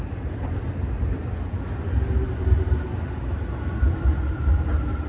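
Steady low rumble while riding an up escalator in a subway station, with faint thin whining tones coming in about halfway through and stepping slightly lower.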